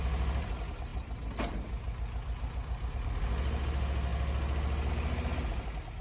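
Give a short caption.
Air-cooled flat-four engine of a 1978 Volkswagen bay-window bus running at idle, heard from beside the rear tailpipe.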